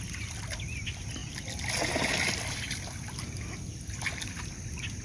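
Pond water lapping with a few faint small splashes, over a steady low rumble; a brief swell of hiss about one and a half seconds in.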